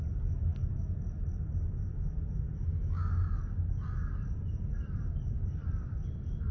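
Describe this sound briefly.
Outdoor ambience: a steady low rumble with a continuous high, pulsing trill throughout.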